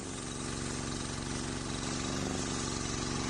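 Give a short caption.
Homemade table circular saw running steadily and ripping a waru (sea hibiscus) log lengthwise, with the drive motor's steady drone under the blade's hiss.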